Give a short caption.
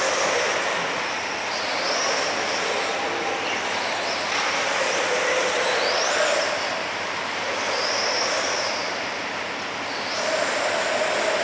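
1/8-scale electric off-road RC buggies, including Tekno EB48s, running laps: high-pitched brushless motor whines that rise and fall as the cars accelerate and back off, over a steady noisy wash.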